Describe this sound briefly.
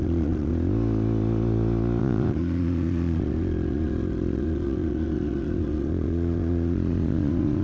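Motorcycle engine running under way. Its pitch dips briefly and climbs back about half a dozen times as the revs change.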